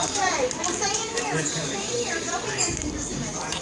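Indistinct chatter of several voices in a room, with children talking and playing among them.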